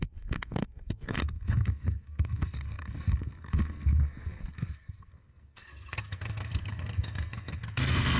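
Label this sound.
motorcycle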